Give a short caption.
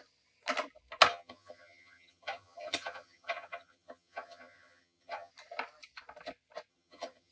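Cables and plastic parts being handled in a plastic electrical enclosure while an Ethernet cable is fed through its cable gland: irregular small clicks, taps and rattles.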